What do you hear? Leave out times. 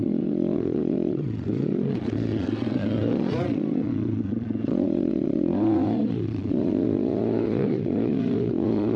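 Pit bike engine revving hard under way, its pitch climbing and dropping over and over as it is ridden.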